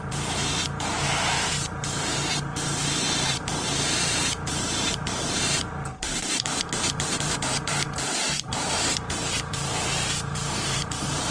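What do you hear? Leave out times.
Airbrush hissing as it sprays pearl white paint onto a carved wooden fishing lure, over a steady low hum. The spraying goes in passes, broken by short stops now and then.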